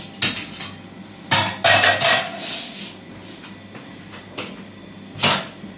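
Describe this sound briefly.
Kitchen clatter of utensils and pots: scattered clinks and knocks.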